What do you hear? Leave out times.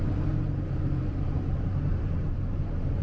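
Dodge Ram's Cummins turbo-diesel engine and road noise heard from inside the cab while driving, a steady low drone. The truck is running normally with the transmission shifting again now that the severed fan-clutch wiring fault is fixed.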